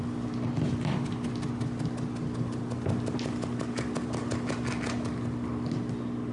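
Cat licking its fur, a quick run of faint, soft rasping clicks about five a second. One sharper, louder click comes about half a second in.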